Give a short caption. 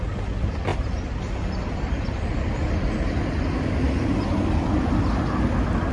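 Town street traffic.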